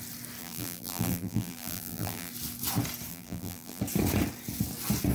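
Raw ground-beef meatball mixture being worked with a spatula in a metal mixing bowl: irregular soft thuds and squishing, heaviest about four seconds in.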